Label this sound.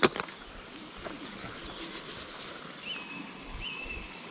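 jar lid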